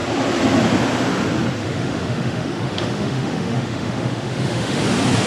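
Mountain stream running over rocks and small cascades: a steady rush of water.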